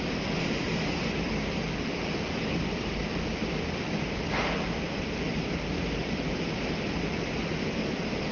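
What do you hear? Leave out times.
Steady, loud engine drone mixed with rushing water, heard from a boat running close beside a moving container ship's hull.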